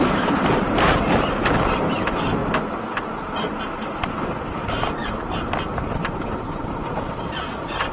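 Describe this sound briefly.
Dashcam recording from inside a moving vehicle.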